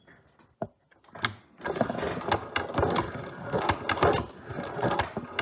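Hand-cranked Chinese leather shoe patcher sewing machine being run: its needle and walking foot mechanism clatter and click. After a couple of single clicks, the clatter starts about two seconds in and stops near the end.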